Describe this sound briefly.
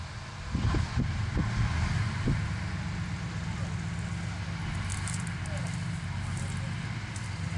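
T-34-85 tank's V-2 V12 diesel engine running as the tank drives and turns on grass, a steady deep drone with louder surges now and then.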